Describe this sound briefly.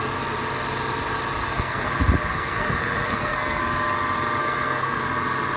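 Metal lathe running steadily with a constant whine while a metal part is turned.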